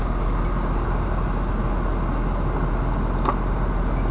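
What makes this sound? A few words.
background noise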